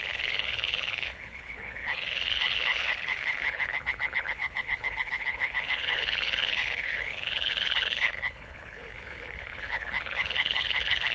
Sarnów, Poland - Stawy Sarnów (binaural)
evening tumult of water zoo.
frogs
26 May 2016, 21:01